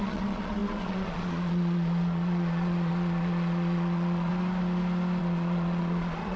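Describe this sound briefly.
Hot hatch race car's engine heard from inside the cabin, running hard at high revs.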